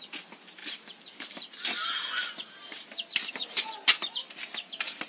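Chickens clucking, with short high chirps and a scatter of sharp clicks, the loudest about three and a half seconds in.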